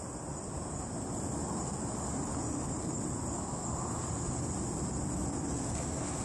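A steady, high-pitched chorus of insects, growing a little fuller near the end, over a low rumble.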